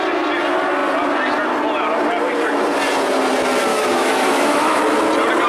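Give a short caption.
Several dwarf race cars with motorcycle engines racing around the oval together, their high engine notes overlapping and rising and falling continuously as they accelerate, lift for the turns and pass by.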